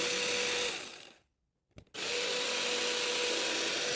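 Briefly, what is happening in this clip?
A cordless drill runs briefly to bore a pilot hole.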